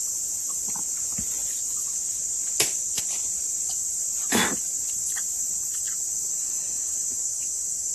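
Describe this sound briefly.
A high-pitched insect chorus, crickets or similar, trilling steadily, with scattered small clicks and taps throughout.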